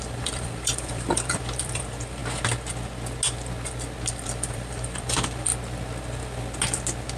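Close eating sounds of fried chicken: irregular sharp clicks, smacks and crunches of chewing and of fingers pulling a wing apart, two of them louder about halfway through, over a faint low steady hum.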